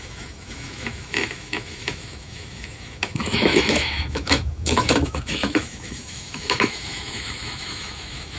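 Fingernails picking at and peeling a sticker off the back of a tin can: faint scratching with scattered small clicks and taps, busiest from about three to six and a half seconds in.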